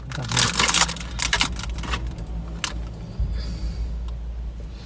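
Foil biscuit wrapper crinkling as it is peeled open, with sharp crackles in the first two seconds, then only faint rustles and clicks as it is handled.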